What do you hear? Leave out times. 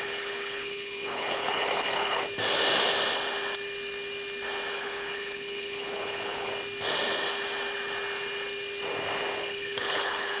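Cockpit audio of a US Air Force jet.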